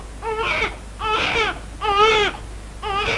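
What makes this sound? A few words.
baby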